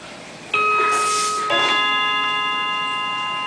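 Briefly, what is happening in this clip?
Schatz & Söhne mechanical wall clock striking the half hour as its minute hand is turned to it: a small click.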